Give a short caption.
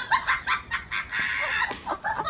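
Chickens clucking and squawking, mixed with people laughing, in quick irregular bursts.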